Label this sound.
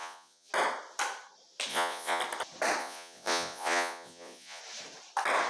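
ping pong ball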